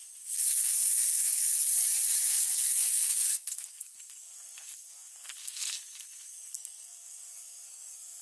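Handheld cordless power tool running at full speed and cutting into old barn wood. It makes a high buzzing noise for about three seconds, then cuts off suddenly, followed by a few faint clicks.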